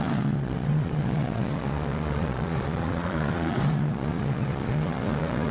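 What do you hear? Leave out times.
V/Line VLocity diesel multiple-unit train drawing into the station and passing close beneath, its underfloor diesel engines giving a steady low drone.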